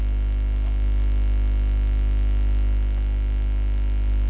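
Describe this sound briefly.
Steady electrical mains hum: a strong low hum with a thin buzz of evenly spaced overtones above it, unchanging throughout.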